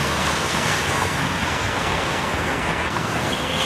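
Steady road traffic noise from cars and buses passing on the road.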